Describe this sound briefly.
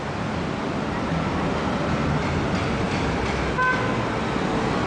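Steady city street traffic.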